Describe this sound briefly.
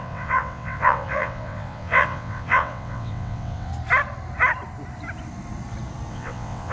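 A dog barking repeatedly at a drone flying overhead.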